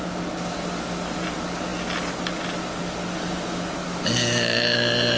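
Steady low hum with background hiss. Near the end a man's voice holds a long, level-pitched 'uhh' for about a second before he speaks.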